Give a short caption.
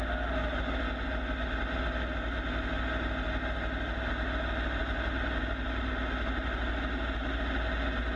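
Engine of a short-track Pro Truck race truck heard from inside the cab while driving a lap.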